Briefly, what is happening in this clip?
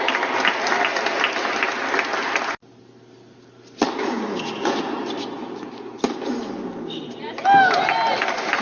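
Scattered applause from a small indoor tennis crowd after a point.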